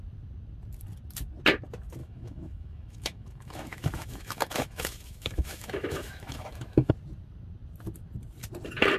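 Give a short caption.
Plastic shrink wrap being torn and peeled off album packaging, crinkling in irregular rustles, with sharp clicks and taps of the album cases being handled on a table.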